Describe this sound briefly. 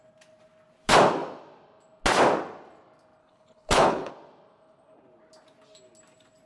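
Semi-automatic pistol shots at an indoor range.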